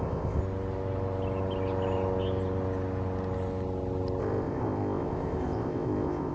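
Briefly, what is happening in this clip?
Engine drone, steady and pitched, sinking slowly in pitch.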